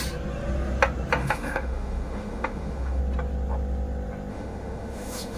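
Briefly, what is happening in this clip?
Whiteboard marker tip tapping and scratching on a whiteboard as numbers are written.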